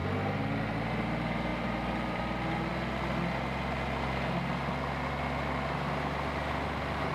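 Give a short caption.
Kubota BX23S subcompact tractor's three-cylinder diesel engine running steadily.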